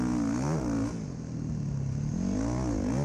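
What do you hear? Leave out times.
Dirt bike engine running under constantly changing throttle, its pitch rising and falling over and over as the rider accelerates and eases off, heard from on the bike.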